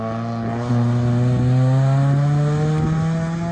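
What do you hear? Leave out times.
Rally car engine accelerating hard past the spectators and up into a bend.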